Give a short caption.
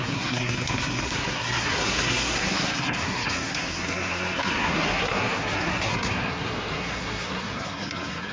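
Street traffic passing close by.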